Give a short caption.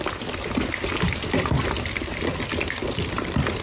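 Panko-breaded veal schnitzel shallow-frying in hot rapeseed oil: a dense sizzling crackle with frequent pops, getting a little softer as it goes.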